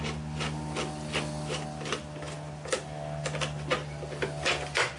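A scatter of light clicks and taps from small parts being handled as a printed circuit is fitted onto a plastic instrument cluster housing, with a few sharper clicks near the end. A steady low hum runs underneath.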